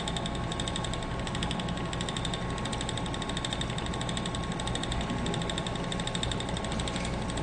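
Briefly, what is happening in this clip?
Ashford Elizabeth 2 spinning wheel running steadily under the treadle as yarn is spun, a continuous whir with a rapid, even ticking from the turning wheel and flyer.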